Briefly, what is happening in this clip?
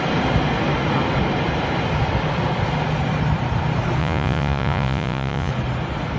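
Steady drone of Canadair amphibious water bombers' turboprop engines as they skim the sea scooping water, over a steady rushing noise.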